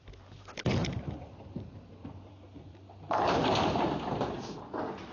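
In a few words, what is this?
bowling pins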